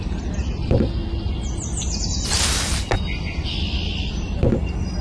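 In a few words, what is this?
plop sound effect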